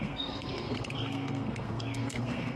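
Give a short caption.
Butterfly knife being flipped: quick irregular clicks and clacks of the handles and blade, with birds chirping in the background.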